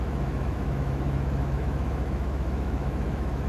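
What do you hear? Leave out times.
SNK Nissin BP130/3.0 CNC horizontal boring mill rotating its pallet table (B-axis), giving a steady low hum under an even hiss.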